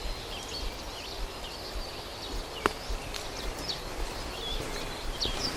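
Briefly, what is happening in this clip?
Several small birds chirping and calling in short, high notes scattered throughout, over a low steady rumble.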